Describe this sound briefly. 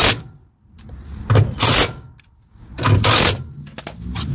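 Metal clanks and scraping as a washing machine's cast-iron transmission is handled and seated back onto its mount.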